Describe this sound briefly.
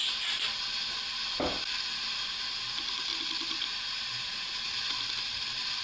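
Small handling sounds of glue-up work on a wooden workbench: scattered light clicks and a few sharp knocks.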